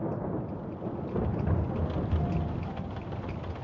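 Thunderstorm ambience: steady rain with a low, rolling rumble of thunder under it, starting suddenly at the very start.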